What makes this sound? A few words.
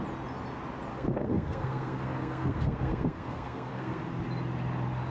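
engine drone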